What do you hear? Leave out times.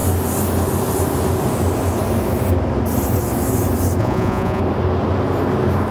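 Gravity-feed automotive spray gun hissing steadily as it lays down a medium wet coat of metallic white base coat.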